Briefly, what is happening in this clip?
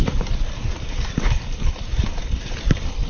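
Mountain bike ridden over a rough forest trail: wind rumbling on the microphone, with frequent knocks and rattles from the bike over the bumps.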